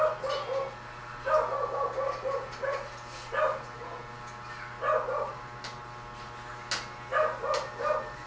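Dog barking in short repeated yaps, in clusters of two to four, the clusters a second or more apart.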